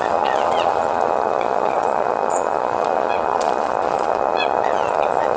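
Wild songbirds calling at a seed feeder: many short chirps and quick call notes scattered through, with a few sharp clicks, over a steady rushing background noise.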